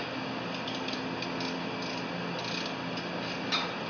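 Ratchet wrench with a 5/8-inch spark plug socket clicking in short, irregular runs as the spark plug is backed out of a Briggs & Stratton snowblower engine.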